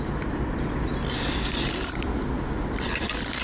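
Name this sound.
fishing reel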